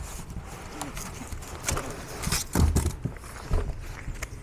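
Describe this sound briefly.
Cardboard box and styrofoam packing scraping, rustling and knocking as a heavy reel-to-reel deck is tilted and slid out of its box. Several dull thumps come through.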